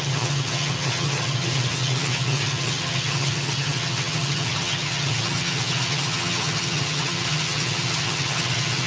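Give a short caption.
1968 Kenmore 900 series top-loading washer in its spin cycle: the motor and spinning basket give a loud, steady low hum with an even rush over it. A higher hiss grows slightly in the last part.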